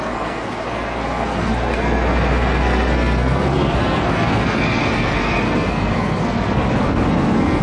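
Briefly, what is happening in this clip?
China Railway DF11G diesel locomotives running with a steady low rumble as the train draws slowly in toward the station.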